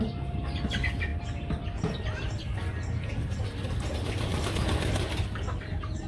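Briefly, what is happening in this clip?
A flock of young chickens moving about on dirt, pecking and scratching.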